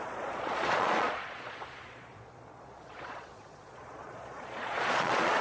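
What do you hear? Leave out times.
Small waves breaking and washing up on a shore.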